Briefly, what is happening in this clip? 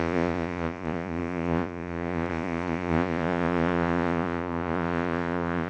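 Steady wind rushing over the microphone of a moving Contour Roam action camera.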